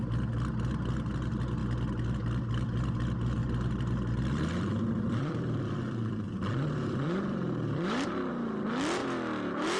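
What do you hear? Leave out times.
Cammed 6.1-litre Hemi V8 of a 2009 Dodge Challenger SRT8 (Inertia SRT MAX Plus cam, catless midpipes, resonator delete, stock mufflers), heard at the tailpipes.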